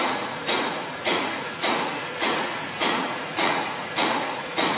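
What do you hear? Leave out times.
3/8-inch four-flute rougher-finisher end mill slotting P20 steel full-width in a CNC mill under flood coolant: a steady hiss of cutting and coolant.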